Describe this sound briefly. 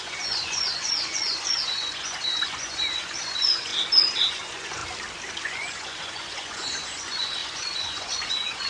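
Birds chirping in quick repeated runs of short high notes, with a thin steady high whistle, over a soft steady hiss like running water.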